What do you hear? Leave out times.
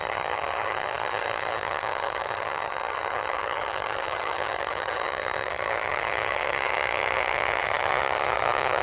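Boeing 767 jet engines running with a steady whine.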